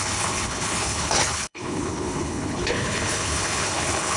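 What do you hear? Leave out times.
Keema (minced meat) with water and masala sizzling and bubbling steadily in a metal pan.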